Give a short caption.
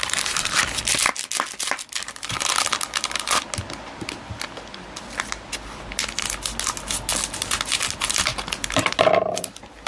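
Foil Pokémon card booster pack crinkling in the hands and being snipped open with scissors, in short irregular bursts of crackle and clicks.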